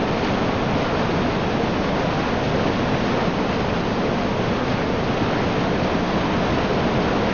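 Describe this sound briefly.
River rapids rushing: a loud, steady, even noise of churning whitewater.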